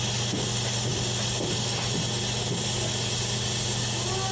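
Steady hiss with a low hum from the oven as its broiler heats a cast iron skillet, with a few faint ticks.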